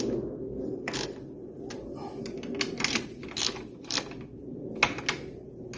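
Hand ratchet wrench clicking in short strokes as mounting bolts are run down in an engine bay, about a dozen sharp clicks at uneven spacing.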